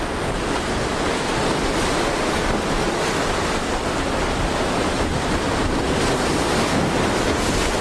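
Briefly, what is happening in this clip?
Rough surf and choppy inlet water rushing and breaking, with wind buffeting the microphone throughout.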